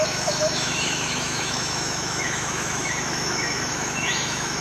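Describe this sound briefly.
Water trickling and splashing over the rocks of a small artificial stream and waterfall, a steady hiss.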